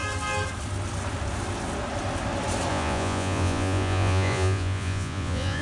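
Street traffic: a motor vehicle engine rumbling steadily and growing louder about three and a half seconds in as it passes close by. A short horn toot sounds near the start.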